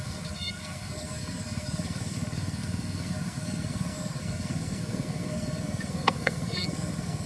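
Outdoor ambience: a steady low rumble, with a few faint high chirps about a second in and again near the end, and a couple of sharp clicks near the end.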